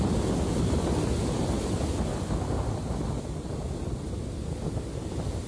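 Sea waves breaking close by and foam rushing up the beach, with wind buffeting the microphone. The surf is loudest in the first half and eases off after about three seconds.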